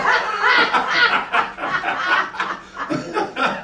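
Laughter: a run of short, repeated chuckles in reply to a joke.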